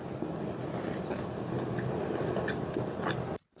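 A person biting into and chewing a burger, close to the microphone, with small wet mouth clicks; the sound drops out briefly near the end.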